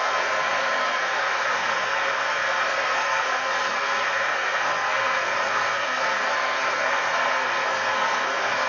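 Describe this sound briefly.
Hand-held hair dryer running steadily on high: an even rush of blowing air with a constant whine.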